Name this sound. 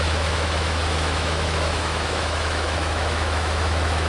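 fountain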